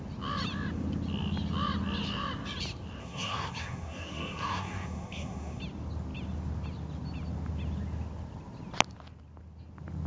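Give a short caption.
Prairie dogs giving alarm calls at a dog: many short, sharp barks repeated rapidly, several animals calling over one another in two dense bouts with scattered calls between.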